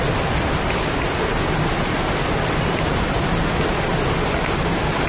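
Steady, high-pitched insect drone from the forest, a continuous faintly pulsing hum.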